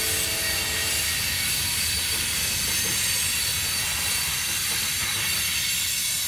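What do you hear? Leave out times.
Freight cars of a Norfolk Southern mixed freight train rolling past steadily with a low rumble and a thin, continuous high wheel squeal.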